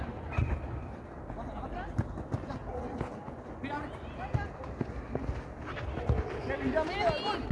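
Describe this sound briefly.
Players' voices calling and shouting across an outdoor football pitch, in two spells, with a few sharp thuds of a football being kicked.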